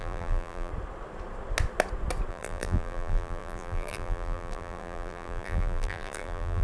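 Eggs being cracked open and emptied into a glass dish: a few scattered sharp clicks and taps of eggshell, over low handling noise.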